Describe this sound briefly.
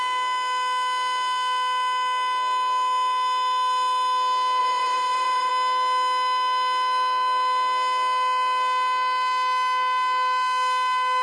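A short string of touch-tone-like beeps, the siren's activation tones.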